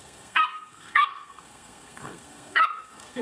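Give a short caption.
Samoyed puppy barking.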